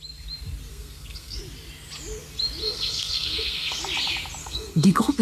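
Wild birds chirping in short high calls over quiet outdoor ambience, with a lower note repeating about twice a second beneath them.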